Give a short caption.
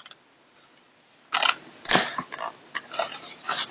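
Packaging being handled during an unboxing: irregular crinkling and rustling.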